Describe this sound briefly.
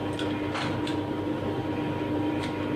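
Scattered soft taps and rustles of hands shaping and pressing puff-pastry börek on a wooden cutting board, over a steady low hum.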